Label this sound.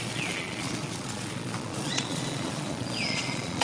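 animal calls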